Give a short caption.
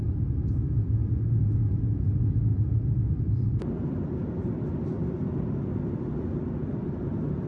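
Airliner cabin noise in an Airbus A350-900 during the climb: the Rolls-Royce Trent XWB engines and airflow give a steady, deep rumble.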